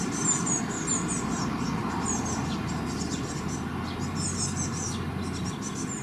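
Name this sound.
songbird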